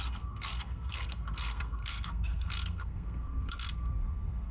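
Hand ratchet wrench clicking through about a dozen short strokes in quick succession, two or three a second, easing off near the end, as the water pump bolts are drawn down evenly.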